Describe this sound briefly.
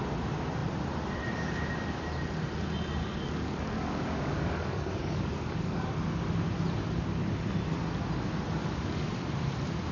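An engine idling steadily, a low even rumble with no change in speed.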